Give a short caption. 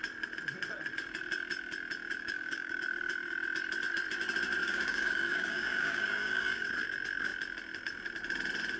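Suzuki RM250 two-stroke dirt bike engine running at low revs while ridden slowly, heard from the rider's helmet camera, with a couple of brief rises in revs.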